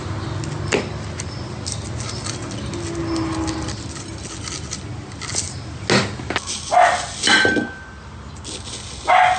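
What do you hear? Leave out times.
Small handling sounds of a plastic spice shaker and a wooden fork on a ceramic plate: a few sharp clicks and taps, one clink ringing briefly. Short yelp-like sounds, which may be a small dog barking, come between them.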